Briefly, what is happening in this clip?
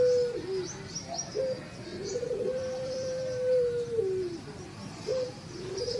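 Caged puter pelung, a long-cooing Barbary dove, cooing.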